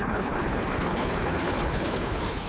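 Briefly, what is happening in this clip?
Steady rumbling noise of a railway station platform.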